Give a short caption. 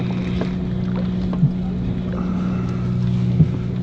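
Fishing boat's motor humming steadily at trolling speed while a fish is played on a spinning rod.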